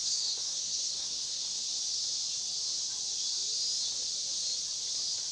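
Loud, steady chorus of insects shrilling, a dense high-pitched hiss that never breaks, with a faint murmur of people underneath.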